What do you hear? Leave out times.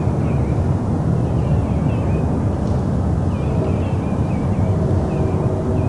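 Autumn woodland ambience: a steady low rumble with a faint hum that comes and goes, and scattered small bird chirps throughout.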